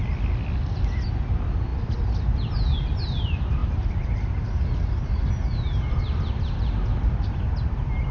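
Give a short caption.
Swallows calling.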